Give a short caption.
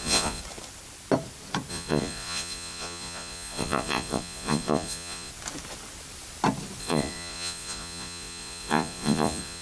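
Irregular metallic clicks and knocks of a wheel brace on a boat trailer's wheel nuts as they are tightened down with the wheel on the ground.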